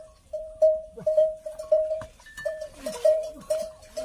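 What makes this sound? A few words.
cowbell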